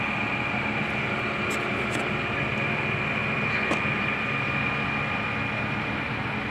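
A steady machine hum with a thin, high-pitched whine, unchanging throughout, with a few faint clicks around one and a half and three and a half seconds in.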